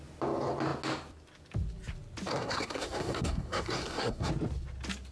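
Hair and plastic perm rods handled close to the microphone while the rods are unfastened and unrolled: rustling and crinkling with many small clicks. There is a louder rustle about half a second in.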